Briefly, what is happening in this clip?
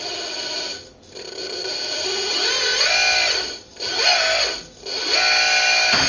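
Electric hydraulic pump of a Kabolite 336 1/16 RC hydraulic excavator whining as the boom, arm and bucket are worked. It cuts out and starts again several times as the sticks are let go and pushed, and its pitch bends up and down with the moving load.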